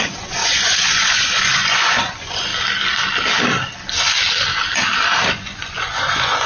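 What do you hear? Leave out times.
Noodles and vegetables sizzling in a hot steel kadai while two spatulas toss and mix them.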